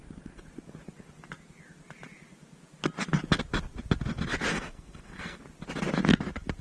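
Scratching and scraping with scattered clicks, growing louder in two rough stretches, one from about three seconds in and one near the end.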